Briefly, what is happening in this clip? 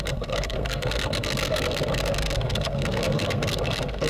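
Steady rumble and rattle of a dog-pulled training rig rolling over rough grass, with many small clicks and knocks from its frame, heard through a camera mounted on the rig's handlebars.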